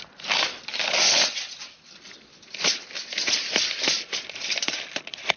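Steel tape measure blade rattling and clicking as it is drawn back into its case, in two stretches with a sharp click near the end.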